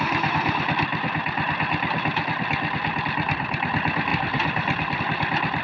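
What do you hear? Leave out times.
Two-wheel power tiller's single-cylinder diesel engine running steadily, with a fast, even train of firing beats.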